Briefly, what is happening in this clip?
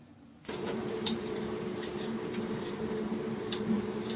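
Handling clicks from a Makita HS301D cordless circular saw as its bevel angle adjustment is worked.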